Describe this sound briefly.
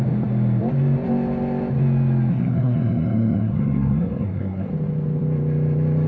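Yamaha MT-10's crossplane inline-four engine pulling along on the road, its pitch climbing and falling several times as the throttle opens and closes through the gears, with wind rush underneath.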